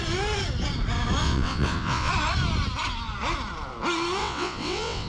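Nitro RC buggy's two-stroke glow engine revving as it is driven around the track, its pitch rising and falling with the throttle, over a steady low rumble.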